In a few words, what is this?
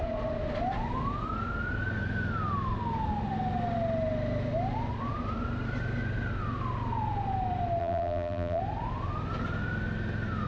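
fire truck siren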